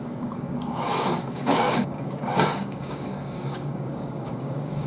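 A man eating a Japanese beef bowl (gyudon) with chopsticks, chewing a mouthful, with three short loud noisy bursts about one, two and two and a half seconds in. A low steady hum runs underneath.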